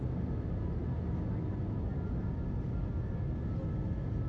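Airbus A320-200's turbofan engines at take-off thrust, heard from inside the cabin over the wing: a loud, steady rumble with faint steady whines above it as the airliner lifts off and climbs.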